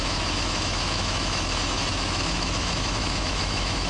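Ford flatbed tow truck's engine idling steadily, a loud, even, low running sound.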